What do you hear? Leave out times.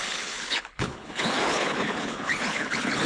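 Kraton XL radio-controlled truck's electric motor running as its tyres churn through wet snow and slush.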